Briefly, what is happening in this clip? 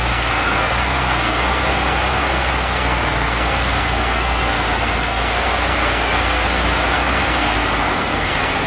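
Heavy diesel engines of a Shantui crawler bulldozer and dump trucks running under load.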